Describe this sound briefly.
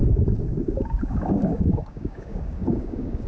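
Underwater water noise from a swimming freediver.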